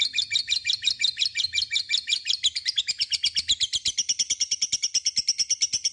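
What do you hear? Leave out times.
A lovebird giving its long 'ngekek' chatter.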